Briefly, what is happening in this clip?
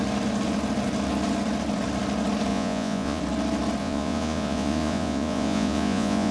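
Mercedes W196R's 2.5-litre straight-eight racing engine warming up from cold.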